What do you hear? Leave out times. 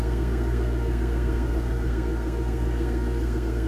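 Ford Mustang GT's V8 engine idling steadily with a low rumble.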